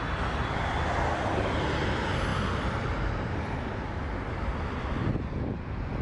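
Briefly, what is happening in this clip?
Road traffic on a wide city avenue: a steady rumble of cars with several vehicles passing, each swelling and fading away.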